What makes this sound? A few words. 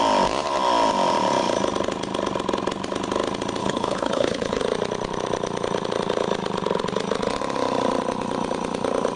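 chainsaw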